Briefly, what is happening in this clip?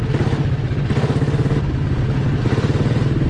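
Single-cylinder Briggs & Stratton Animal four-stroke kart engine running flat out at a near-steady pitch, with a few brief dips in revs.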